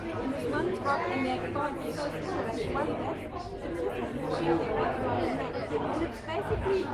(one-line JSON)
{"title": "neoscenes: media arts get-together", "date": "2011-06-08 21:15:00", "latitude": "-37.81", "longitude": "144.96", "altitude": "41", "timezone": "Australia/Melbourne"}